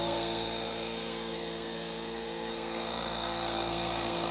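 Small electric air compressor running steadily on a newly wired 20 amp receptacle, its motor and pump giving a loud, even hum over a hiss.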